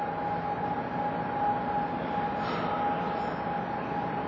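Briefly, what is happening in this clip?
Small diesel shunting locomotive running as it rolls slowly through the depot shed, a steady engine hum with a continuous high whine over it.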